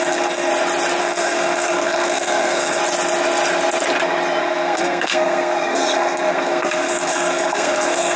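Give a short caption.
Tap water running into a kitchen sink in stretches, with scattered sharp clicks and snips as raw prawns are cut with kitchen scissors and handled, over a steady background hum.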